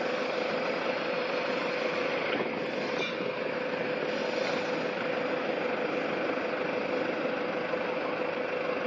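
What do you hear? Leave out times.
Standing freight locomotive running, a steady mid-pitched whine over a dense mechanical rumble.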